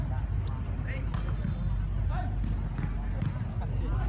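Sharp smacks of a volleyball being struck by hand during a rally, the two loudest about two seconds apart with lighter hits between, over scattered voices.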